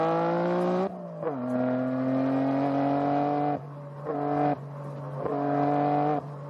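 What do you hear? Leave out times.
Nissan Skyline GT-R R33's twin-turbo straight-six running through an HKS Hi-Power exhaust. It cruises at low revs with small rises and falls.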